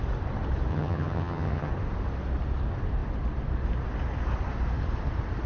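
Steady noise of highway traffic from the Shore Parkway running beside the path: a continuous low rumble with an even hiss above it and no single vehicle standing out.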